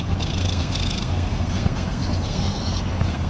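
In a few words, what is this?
ambience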